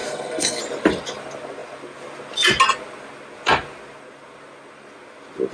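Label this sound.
metal tools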